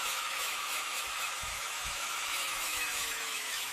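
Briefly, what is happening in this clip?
Hand-held angle grinder with an abrasive disc running continuously against kemuning wood, shaping a badik sheath; the motor's whine dips and recovers as the disc bites into the wood.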